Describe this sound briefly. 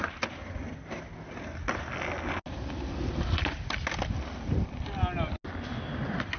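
Skateboard wheels rolling on rough asphalt and concrete, with repeated sharp clacks from the board popping, landing and hitting ledges. Several separate takes follow one another, the sound cutting off and restarting abruptly.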